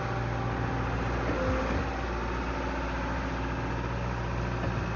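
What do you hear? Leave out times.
Diesel engine of a Putzmeister concrete pump running steadily at about 1,700 rpm while pumping ready-mix concrete at full output.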